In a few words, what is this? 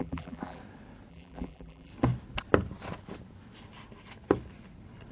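train interior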